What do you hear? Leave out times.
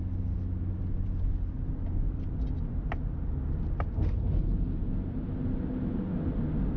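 A car being driven: a steady low rumble of engine and road noise.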